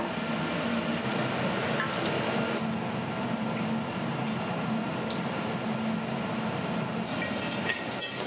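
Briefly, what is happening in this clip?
Restaurant wok station: a lit wok burner running steadily while food deep-fries in a wok of oil.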